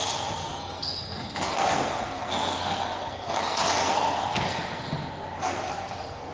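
Racquetball rally: the hollow rubber ball being struck by racquets and smacking off the court walls, a sharp echoing pop every second or two, with short high squeaks of court shoes on the hardwood floor between hits.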